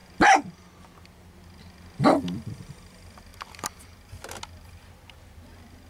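A small dog barking twice, about two seconds apart; the second bark is a little longer.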